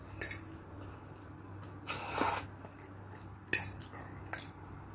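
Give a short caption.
Eating instant fried noodles.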